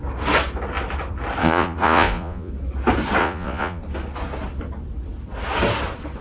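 Several brief bumps and rustles of objects being handled, the loudest about one and a half seconds in, over a low steady hum.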